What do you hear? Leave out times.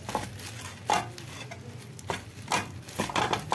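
Metal spoon stirring thick gram flour batter in a bowl.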